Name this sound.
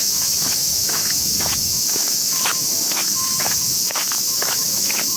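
insects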